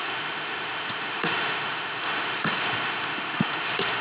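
Four sharp, separate clicks at uneven intervals from someone working a computer's keys and mouse, over a faint steady hiss.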